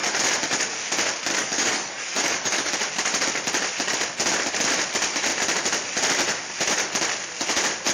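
Fireworks display: a dense, unbroken run of bangs and crackles from several shells bursting at once.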